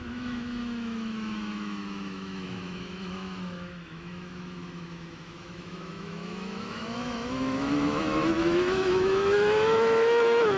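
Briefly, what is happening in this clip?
BMW S1000RR's inline-four superbike engine at race pace.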